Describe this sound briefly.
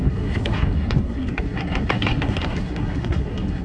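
Wind rumbling on the microphone over water lapping at a small boat.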